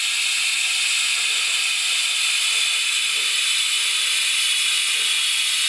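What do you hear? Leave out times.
Sound decoder of a model steam tank locomotive, playing through its small onboard speaker.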